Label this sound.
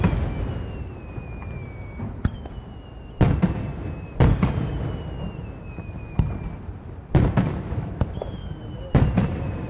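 fireworks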